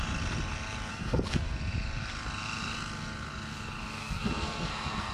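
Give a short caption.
Chainsaw engine running steadily at high speed.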